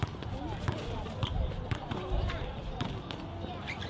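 A basketball being dribbled on a hard outdoor court: a string of sharp, irregularly spaced bounces, with players' voices in the background.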